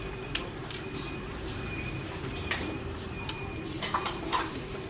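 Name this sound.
dishes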